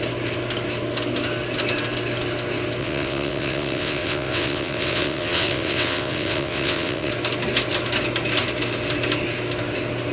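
Rain during a thunderstorm: an irregular patter of small drop ticks over a steady low hum, with no thunder.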